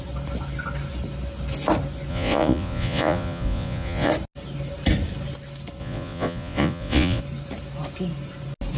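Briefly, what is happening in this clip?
Kitchen knife chopping cooking ingredients on a cutting board.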